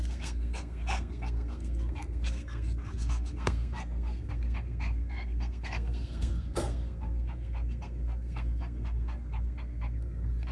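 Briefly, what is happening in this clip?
Small long-haired terrier panting in a steady rhythm, with scattered small clicks and taps throughout.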